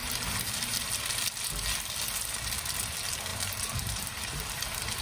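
Spaghetti sizzling and crackling in a hot frying pan on the stove, over a steady low hum.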